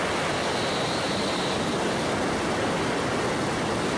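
Steady rush of wind and road noise from a car travelling at about 65 miles an hour, picked up just outside its side window.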